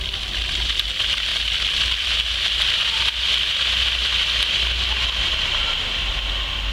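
Water jets of a ground-level plaza fountain spraying up from the paving and splashing down, a faint steady hiss of falling water.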